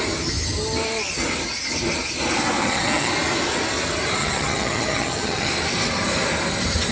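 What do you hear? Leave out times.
Handheld gas torch burning with a loud, steady rush of flame as it sears tuna cheeks on a charcoal grill.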